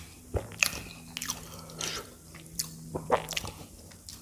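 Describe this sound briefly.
Close-miked eating: wet chewing, lip smacks and slurps of soupy Maggi instant noodles, with crunchy bites of fried samosa pastry as many short sharp clicks.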